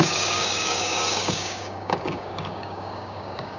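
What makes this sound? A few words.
drill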